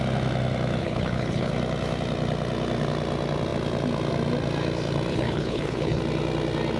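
Volvo F16 pulling truck's straight-six diesel engine running steadily under full load as it drags a weight-transfer sled down the track.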